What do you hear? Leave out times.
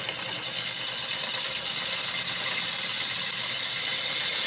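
Turning gouge cutting a spinning river birch bowl on a wood lathe: a steady scraping, hissing cut over the lathe's running sound.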